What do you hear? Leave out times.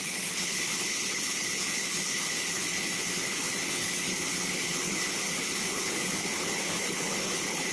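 Sawmill saw machinery running steadily: a constant high tone over an even hiss, with no change in level.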